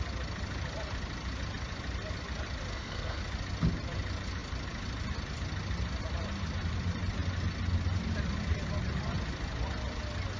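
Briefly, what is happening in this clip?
Steady low rumble of an idling vehicle engine, with bystanders' voices murmuring in the background.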